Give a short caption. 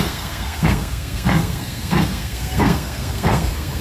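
Great Western steam locomotive sounding its whistle in three short notes.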